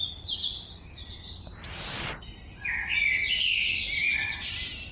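Birdsong ambience: rapid chirping and warbling bird calls, loudest in the middle, over a steady low rumble. A short whoosh of noise swells and fades about one and a half seconds in.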